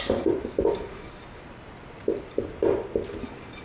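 A handful of light knocks and clunks, spread irregularly with quiet gaps, as the electric motor's shaft and cast front end bell are gripped and handled; the sharpest knock comes near the end.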